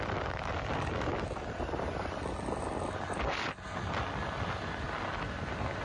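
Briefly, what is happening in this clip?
Wind buffeting the microphone while riding a motor scooter, with the scooter's running and road noise underneath.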